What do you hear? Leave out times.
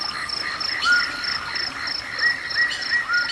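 A chorus of animal calls in a nature recording.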